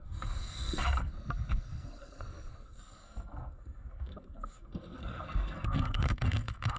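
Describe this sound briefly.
Scuba diver breathing through a regulator underwater.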